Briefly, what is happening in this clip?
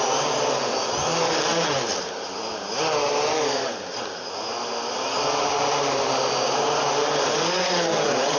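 Small radio-controlled quadcopter's electric motors and propellers buzzing, their pitch rising and falling together as the throttle changes while it sits on grass.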